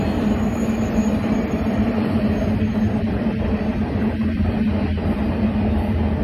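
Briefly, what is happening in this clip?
Intermodal freight train rolling past at speed, its trailer-carrying flatcars making a steady rumble of steel wheels on rail with a constant low hum.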